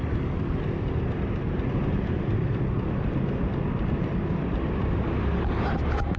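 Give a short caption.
Steady low rumble of riding noise picked up by a handlebar-height action camera as a mountain bike rolls along a wet paved road.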